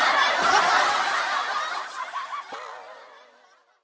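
Several women laughing and chuckling, with a single sharp click about two and a half seconds in; the sound fades out to silence near the end.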